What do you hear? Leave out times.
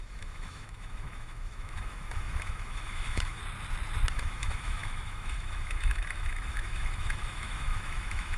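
Wind buffeting the camera microphone on a Scott Scale 29er hardtail mountain bike descending a forest singletrack, with the tyres rolling over leaves and dirt and the bike rattling over rough ground.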